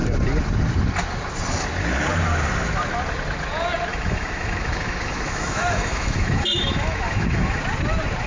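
Road traffic: vehicles running and passing close by, with a low steady rumble throughout. A brief, sharp, high-pitched toot sounds about six and a half seconds in.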